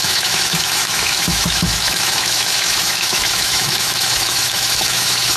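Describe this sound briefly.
Ground-pork burger patties sizzling steadily in butter in a skillet, still cooking through.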